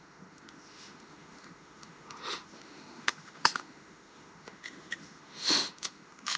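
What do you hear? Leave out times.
A person chewing and crunching food.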